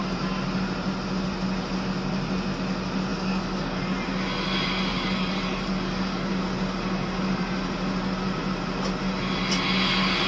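Inside the cab of a moving Class 43 HST power car: a steady low drone with wheel and rail noise, the hiss rising about four and a half seconds in and again, louder, about nine and a half seconds in, with a couple of faint clicks just before.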